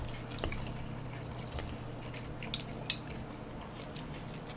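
Wooden chopsticks giving a few light clicks against a plate and bowl as food is picked up, with soft squishy eating sounds between, over a low steady hum.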